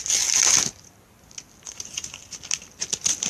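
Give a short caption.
Foil sticker packet being crinkled and torn open, with the stickers inside rustling. The crinkling comes in short bursts.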